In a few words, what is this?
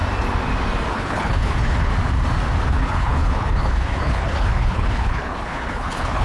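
street traffic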